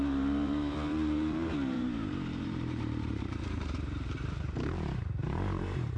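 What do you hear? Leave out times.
450cc four-stroke motocross bike engine, heard from on board, revving up and dropping back again and again as the rider accelerates, shifts and backs off around the track.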